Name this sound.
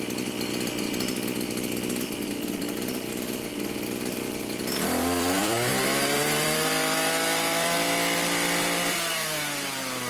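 brush cutter engine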